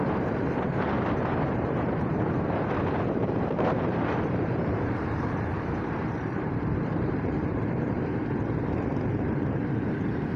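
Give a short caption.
Kawasaki Fury 125 motorcycle engine running under way, with wind rushing over the microphone.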